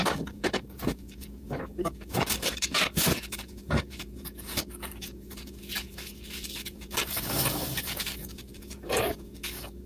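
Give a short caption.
Knocks, clatter and scraping as a metal grille panel and boxes are moved about by hand.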